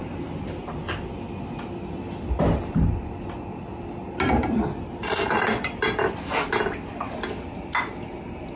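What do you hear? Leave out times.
Cooking utensils knocking and scraping against pots on the stove while food is stirred.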